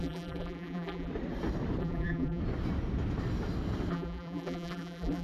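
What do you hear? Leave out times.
A passenger coach running along the track, heard from inside its guard's compartment: a steady low rumble of wheels on rail with frequent sharp clicks and rattles.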